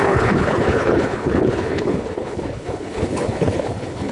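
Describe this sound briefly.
Low rumble and wind buffeting the microphone from inside a car that is moving.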